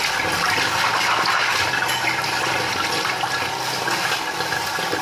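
Water running from a hose and splashing into a plastic colander, with a few light knocks as the colander is handled and set down on the tiled floor.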